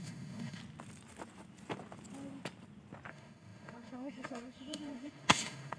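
A long-handled hoe striking the soil several times at uneven intervals, the loudest strike about a second before the end. Faint voices in the background.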